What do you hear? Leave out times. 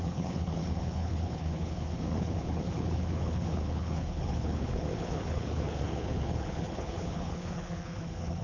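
Blade 350QX quadcopter's electric motors and propellers.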